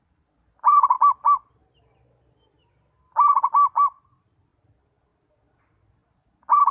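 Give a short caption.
Zebra dove (perkutut) singing.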